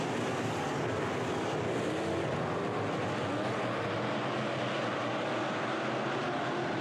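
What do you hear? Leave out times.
A field of IMCA sport modified dirt-track race cars racing together, many V8 engines running hard at once, their pitches rising and falling as the cars accelerate down the straights and lift for the turns.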